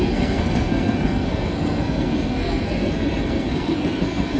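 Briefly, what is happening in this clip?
Freight cars rolling past: a steady rumble and clatter of steel wheels on the rails.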